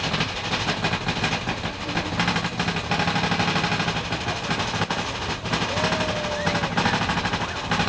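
Mine-train roller coaster cars running along the track with a fast, continuous rattling clatter. A rider's voice is heard briefly about five and a half seconds in.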